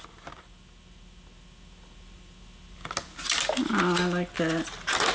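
Packaging rustling and crinkling with small handling clicks as items are taken from a subscription box, starting about three seconds in after a quiet start, with a brief wordless hum of a voice in the middle.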